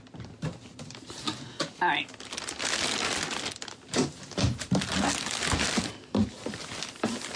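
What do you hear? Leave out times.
Clear plastic packaging crinkling and rustling in irregular bursts, mixed with knocks and scrapes of cardboard as a boxed printer is pulled out and handled.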